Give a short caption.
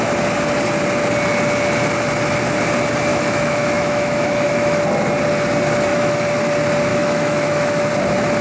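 Dockside container gantry crane's machinery running: a steady mechanical noise with a constant whine over it.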